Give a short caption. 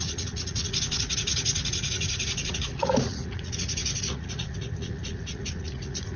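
Alcohol marker rubbing back and forth on cardstock to blend colors together: a faint, quick scratching of strokes, with a few soft knocks along the way.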